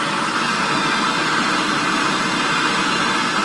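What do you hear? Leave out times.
Handheld gas blowtorch burning with a steady hiss, its flame on the pot of a mercury retort, heating gold-mercury amalgam to drive the mercury off.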